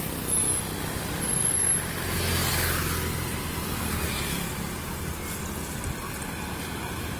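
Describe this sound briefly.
Motorbike running steadily along a road.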